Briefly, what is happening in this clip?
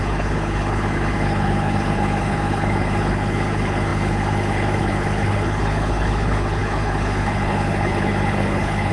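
Kubota tractor's diesel engine running steadily at idle, a constant low hum with a thin steady tone above it.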